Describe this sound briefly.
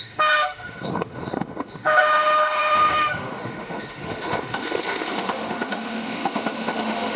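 Diesel freight locomotives' air horn sounding at a level crossing in several blasts, the last one long.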